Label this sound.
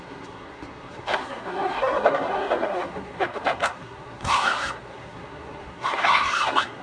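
squeegee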